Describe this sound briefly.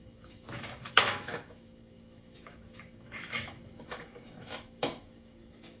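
Hands fitting and handling parts on a Shindaiwa 600sx chainsaw's plastic housing during assembly: irregular clicks, taps and short rustles.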